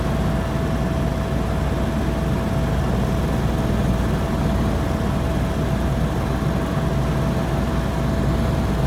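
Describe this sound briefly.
Tour helicopter in level flight: a steady, loud rotor and engine rumble with a thin, high whine held on one note throughout.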